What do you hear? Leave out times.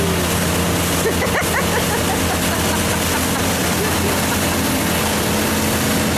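Motorboat engine running steadily at towing speed, with wind and rushing water.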